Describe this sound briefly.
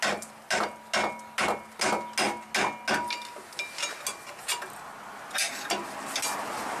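Steady hammer blows on a screwdriver wedged against a brake pad, knocking the pad out of a Chevy Astro's front caliper bracket.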